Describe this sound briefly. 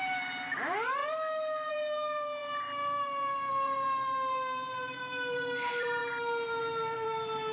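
Fire engine's diesel engine running steadily, building as the truck pulls out.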